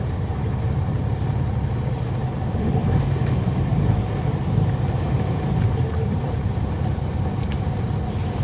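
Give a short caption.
On board a 2011 NABI 40-SFW transit bus under way: its Cummins ISL9 inline-six diesel runs with a steady low rumble and a faint whine from the ZF Ecolife 6AP-1400B automatic transmission. A few faint high-pitched squeaks come and go.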